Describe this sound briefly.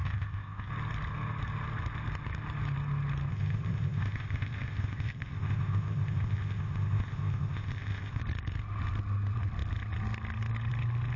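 Yamaha FJR motorcycle's inline-four engine running under changing throttle, its note stepping up and down, heard through a GoPro on the front fairing. A rapid clicking runs through it from the camera mount, which is not secure enough on the fairing.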